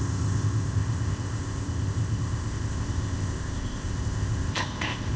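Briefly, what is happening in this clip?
A Bowtech compound bow is shot: a sharp snap of the string on release.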